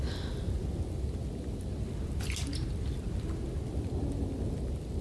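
A low steady rumble of background ambience, with a few faint water drips and one small splash about two seconds in.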